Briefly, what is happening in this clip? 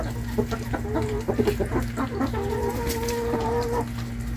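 A flock of backyard chickens clucking softly on and off.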